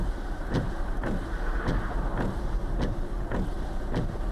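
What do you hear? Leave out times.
A car driving on a wet road: a steady low rumble with a haze of road noise, and many short, sharp ticks throughout.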